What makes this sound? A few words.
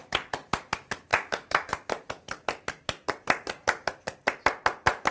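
hand clapping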